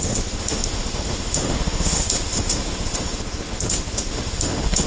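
Scattered light clicks of a computer mouse, about a dozen at irregular intervals, over a faint low background hum.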